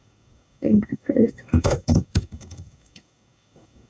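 Keystrokes on a computer keyboard: a quick run of clicks in the middle, thinning to a few scattered taps. It comes just after a short, indistinct bit of voice.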